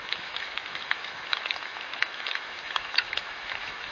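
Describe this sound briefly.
Water drops pattering on leaves and brush: scattered, irregular light ticks over a steady hiss.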